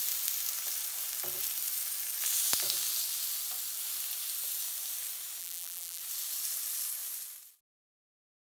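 Aubergine slices sizzling in a grill pan, with a couple of short knocks as tongs turn them against the pan. The sizzle cuts off suddenly near the end.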